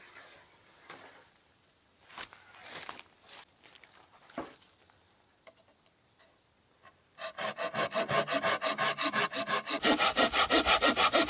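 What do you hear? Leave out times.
Hand saw cutting through a green bamboo pole in quick back-and-forth strokes. It comes in several bouts.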